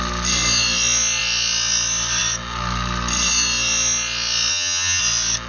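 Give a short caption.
Ryobi 6-inch bench grinder motor running steadily while a steel lawnmower blade is ground against its wheel to sharpen the edge.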